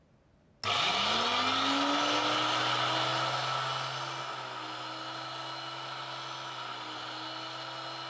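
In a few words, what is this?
grinder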